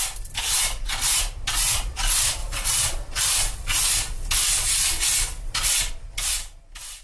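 A chimney sweep's bristle brush scrubbing inside a brick chimney flue, in an even rhythm of rasping strokes about two a second, over a low rumble.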